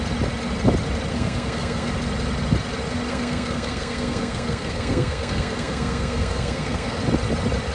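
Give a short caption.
Clark C 40 LPG-fuelled forklift's engine idling steadily, with a few short clicks and rattles.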